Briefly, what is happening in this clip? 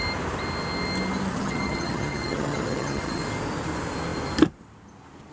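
The tailgate of a Citroën Grand C4 Picasso closing.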